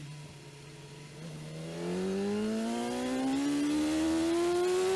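BMW S1000RR inline-four engine racing from onboard, holding a low, steady note, then about one and a half seconds in accelerating hard in one long rising pull, growing louder.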